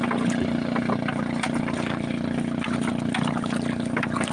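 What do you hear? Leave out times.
Small engine of a motorised outrigger canoe running at a steady low drone, with scattered light clicks and knocks as a fishing net is paid out over the side.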